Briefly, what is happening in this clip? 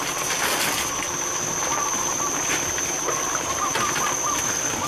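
Outdoor ambience: a steady high-pitched insect drone with repeated short chirps. A few sharp clicks come as adhesive flashing tape is pressed and smoothed onto plywood sheathing.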